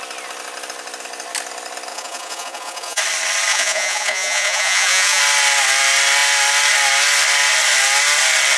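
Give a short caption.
Chainsaw idling quietly.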